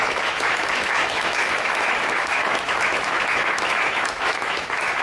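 Audience applauding: many people clapping together, thinning out near the end.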